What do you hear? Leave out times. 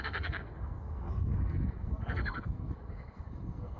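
A chorus of pond frogs croaking. Short croaks, each a quick run of pulses, follow one another and overlap without a break, with a low rumble underneath.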